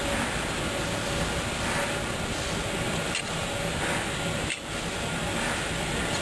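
Steady machinery noise of a factory floor, a continuous hum and rush with a faint steady tone, broken by two sharp clicks about a second and a half apart in the middle.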